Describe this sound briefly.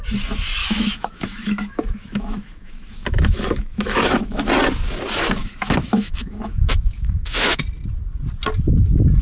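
Irregular knocks, clicks, scraping and rubbing of objects being handled.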